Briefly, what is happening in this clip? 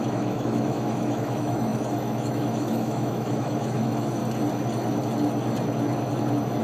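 Metal lathe running steadily while a twist drill bores into a 1977 Suzuki RM125 crankshaft half, with faint scattered ticks of cutting chips.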